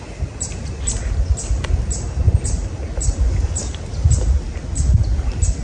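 A high, thin chirping call repeated evenly about twice a second, from a small unseen animal, over low wind rumble on the microphone.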